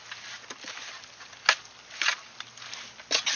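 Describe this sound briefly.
Raw chicken feet being tossed with seasoning in a steel tray with a metal spoon.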